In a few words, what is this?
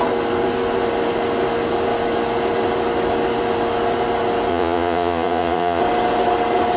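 drill press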